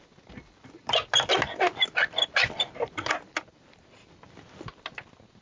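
Key and lock rattling at a bamboo hut's door as it is unlocked: a quick run of metallic clicks and jangles lasting about two and a half seconds, with a few faint clicks after.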